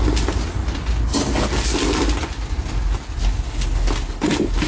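Moler clay granules scooped with a metal trowel into a plastic mesh chip basket and shaken over a bucket to sieve out the fines: gritty rattling and trickling, with a sharp clatter about one and a half seconds in. A few short low sounds come near the end.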